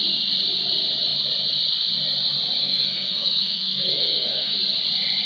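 Water from a tiered foam-nozzle fountain falling and splashing steadily into its basin, a constant hiss.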